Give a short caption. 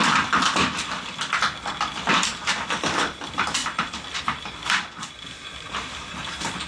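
Dog working a Nina Ottosson plastic treat puzzle: hard plastic cones and the plastic board clatter and knock on a wooden floor in irregular clusters as the dog noses, paws and shoves them. A faint steady high tone runs underneath.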